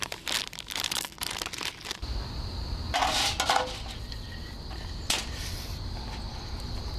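Plastic instant-noodle packet crinkling and crackling in the hands. Then a butane canister being pulled out of a portable gas stove and a fresh one fitted, with a few short metal clanks and clicks over a steady low rumble, the last clank near the end.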